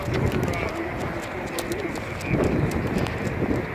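Footsteps and a dog's nails clicking and scuffing on asphalt as a dog walks on a leash, with a louder scuff about two and a half seconds in.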